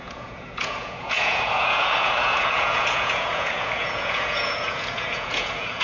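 Two sharp skateboard cracks about a second in, from a board popped and landed, then a large crowd cheering that holds for several seconds and slowly dies down.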